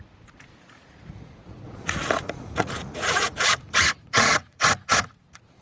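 Cordless impact driver sinking screws into a treated-pine fence board, in a run of short bursts starting about one and a half seconds in and stopping shortly before the end.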